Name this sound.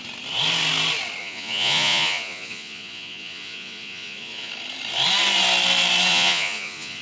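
chainsaw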